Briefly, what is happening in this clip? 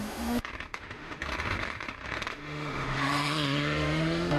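Four-wheel-drive rally cars driving hard on a dirt stage, one after another. Their engines rev up and fall back again and again through the gear changes.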